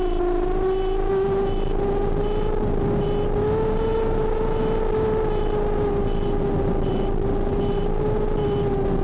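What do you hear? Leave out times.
Electric motor and propeller of a small FPV plane running steadily in cruise, a loud whine whose pitch wavers only slightly.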